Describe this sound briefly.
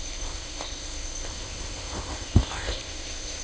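Steady electrical mains hum picked up by the recording microphone, with three short clicks.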